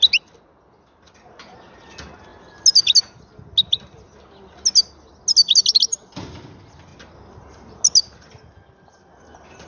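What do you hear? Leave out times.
European goldfinch in a wire cage giving about a dozen short bursts of high, twittering calls.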